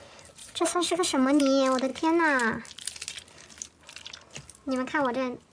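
Speech in two short stretches, with faint crinkling and crackling of white slime being stretched and pulled by hand in the gaps between.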